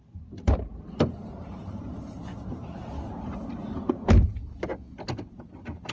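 Inside a car: a steady low cabin rumble starts about half a second in, with a few sharp clicks and knocks and one loud, deep thump about four seconds in, then several lighter clicks near the end.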